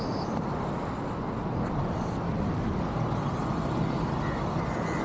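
Skylift truck's engine running steadily, a low, even drone.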